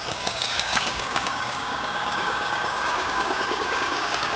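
Flywheel-equipped motor of an HO scale Canadian Pacific 4105 model diesel locomotive running on the track, a steady whir that grows louder over the first two seconds and then holds. A few light clicks in the first second or so.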